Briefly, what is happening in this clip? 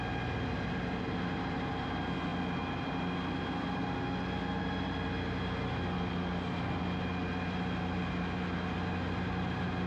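Diesel tractor engine running at a steady speed: a constant, even drone that does not change through the whole stretch.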